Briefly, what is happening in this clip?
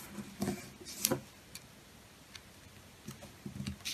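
A sheet of origami paper being folded and creased by hand on a table: quiet, scattered crisp crinkles, clicks and brushing sounds of paper, some coming in short clusters.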